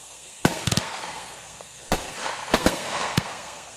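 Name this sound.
fireworks cake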